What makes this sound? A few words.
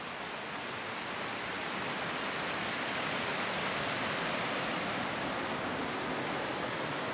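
river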